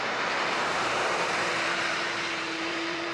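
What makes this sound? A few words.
jet engine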